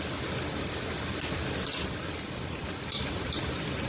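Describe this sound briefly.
Cucumber and beef stir-fry sizzling gently in a pan, with a few sharp clinks of a metal utensil against the pan.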